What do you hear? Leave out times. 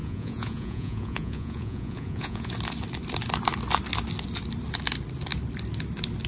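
Foil trading-card pack being torn open and crinkled by hand, in two spells of crackly rustling.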